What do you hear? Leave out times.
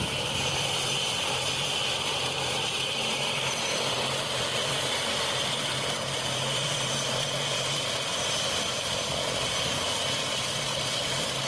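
Rescue helicopter's turbine engine running on the ground with a steady high whine over a low drone.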